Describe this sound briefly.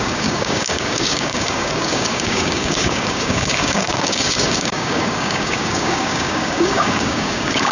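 Shallow stream water sloshing and splashing around a wading person's legs and hands as he moves and works in it, in irregular bursts over a steady trickle, with a few sharp knocks in between.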